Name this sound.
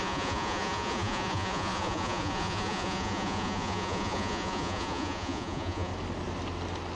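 truck engine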